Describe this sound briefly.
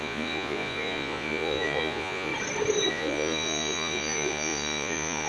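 Steady machine-shop noise from running CNC machinery: a constant hum with a high-pitched whine held on several steady tones.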